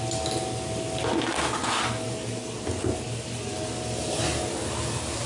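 A steel ladle knocking and scraping against a metal kadai of masala-coated potatoes, a few scattered clatters with the loudest just before the end as stirring starts.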